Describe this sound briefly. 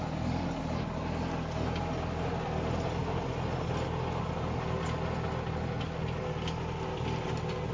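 Kubota compact diesel tractor engine running steadily under load while its PTO drives a mini rotavator tilling grassy soil, the blades churning the earth behind it.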